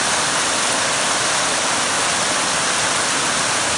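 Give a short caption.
South Fork of the Snoqualmie River running high after heavy flooding rains, rushing through whitewater rapids over boulders: a steady, even rush of water.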